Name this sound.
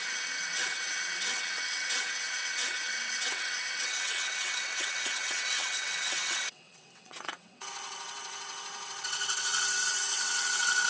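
power tool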